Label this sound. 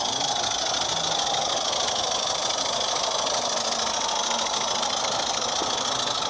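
steam locomotive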